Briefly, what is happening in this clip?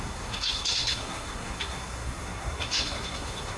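Eurasian tree sparrows chirping.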